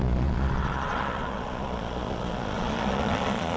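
A car and then a single-decker bus come along a wet road and pass close by. The engine and tyre noise swells steadily and is loudest as the bus goes past near the end.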